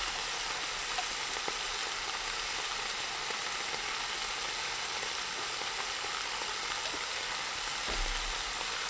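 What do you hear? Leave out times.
Pork neck meat frying with a steady, even sizzle.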